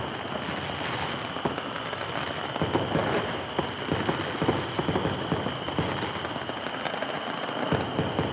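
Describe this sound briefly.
A fireworks display: many fireworks bursting at once in a dense, continuous barrage of crackling pops and bangs.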